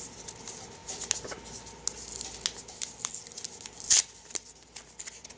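Gloved hands opening a small brown paper wrapper: rustling and crackling paper with scattered sharp snaps, the loudest about three and a half seconds in.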